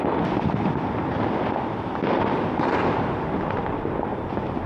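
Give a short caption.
Many fireworks going off at once: a dense, constant crackle of bangs and pops.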